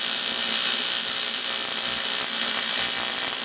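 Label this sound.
TIG welder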